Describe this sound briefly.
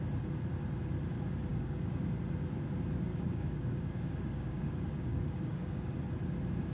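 Steady low hum and rumble of a tanker's onboard machinery, unchanging throughout, with a few constant tones riding over it.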